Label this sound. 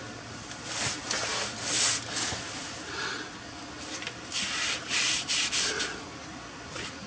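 hand rubbing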